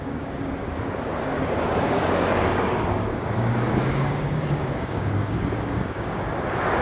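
Street traffic: a steady hum of city traffic, with vehicles swelling up as they pass, once about one and a half seconds in and again about six and a half seconds in.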